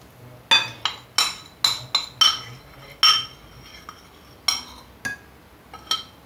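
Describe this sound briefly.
Metal wire whisk clinking against a glass mixing bowl while stirring.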